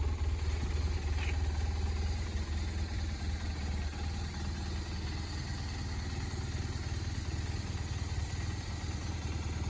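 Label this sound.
motorcycle engine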